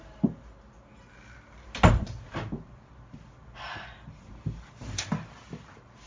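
A door being handled, opened and shut: a string of sharp knocks and thuds, the loudest about two seconds in, with a short rustle partway through.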